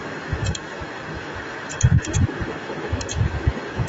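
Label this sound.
clicks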